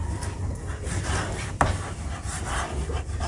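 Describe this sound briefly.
Chalk scratching on a blackboard in short irregular strokes as words are written, with a couple of sharp taps of the chalk on the board. A steady low hum runs underneath.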